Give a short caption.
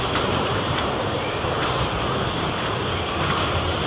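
Slot cars lapping a multi-lane routed track: a steady whir of small electric motors and the cars running in their slots, with faint high whines that rise as cars accelerate.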